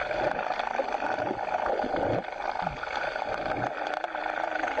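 Muffled underwater noise picked up by a submerged camera: a steady rush of water with gurgles and a few low swooshes, and a brief low hum near the end.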